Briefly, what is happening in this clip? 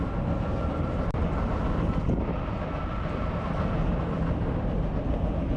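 Steady low rumble echoing through an underground metro station.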